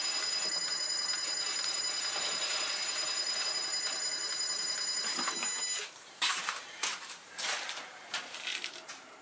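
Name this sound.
metal lathe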